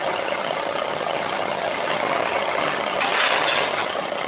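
Antique Wettlaufer Brothers flat-belt-driven cement mixer running, giving a steady mechanical noise, with one sudden sharp noise about three seconds in.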